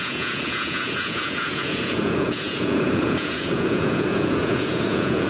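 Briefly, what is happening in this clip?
Indian Railways electric locomotive pulling out at low speed: a steady rumble of its machinery and wheels with a faint hum.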